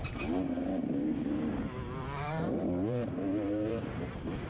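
Dirt bike engine revving up and down as the throttle is worked along a rough trail, its pitch rising and falling every second or so. The revs drop briefly about two seconds in, then climb again.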